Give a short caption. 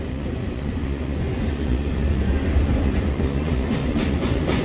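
Freight train cars rolling past with a steady low rumble.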